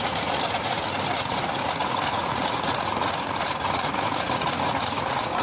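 Small-block Chevrolet V8 of a Super Comp dragster idling with a rapid, uneven beat.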